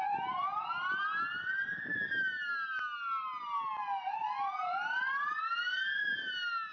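Police car siren sounding a wail: a tone rising and falling slowly, a few seconds each way, with a second overlapping sweep just out of step, over a low rumble.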